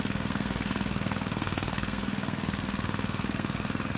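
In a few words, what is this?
engine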